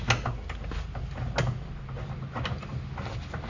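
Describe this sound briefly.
Hand ratchet wrench clicking in quick runs, stroke after stroke, as it turns nuts on a threaded rod to press a rubber subframe bushing into its seat.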